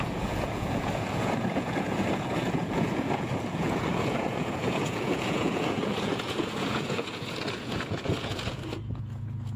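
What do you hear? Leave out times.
A loaded plastic pickup bed liner dragged like a sled over sandy dirt behind a slow-moving pickup truck: a steady rough scraping.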